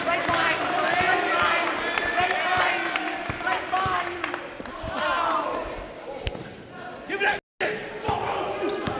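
Basketball being dribbled on a gym floor, bouncing repeatedly, over the chatter of spectators' voices in a large hall. The sound cuts out for a moment near the end.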